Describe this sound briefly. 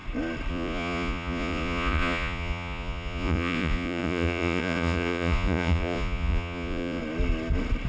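Dirt bike engine ridden hard off-road, its revs rising and falling constantly with throttle and gear changes.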